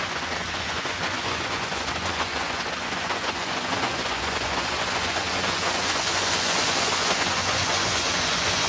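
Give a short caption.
Steady rain falling, with many small drop ticks through an even hiss.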